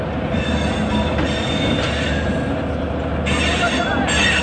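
Rajdhani Express passenger coaches rolling past as the train pulls out, with a steady rumble of wheels on rail. About three and a half seconds in the wheels squeal on the rails with high, wavering pitches for about a second.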